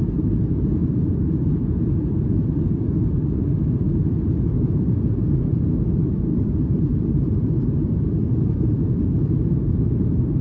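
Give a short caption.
Cabin noise of a Boeing 737-800 in flight: a steady low rumble of its CFM56-7B jet engines and the airflow over the fuselage, unchanging in level.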